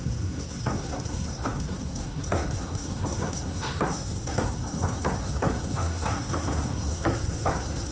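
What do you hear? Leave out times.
Battery-powered robotic toy fish swimming in a tub of water: faint, irregular small ticks and splashes as their tails flick at the water.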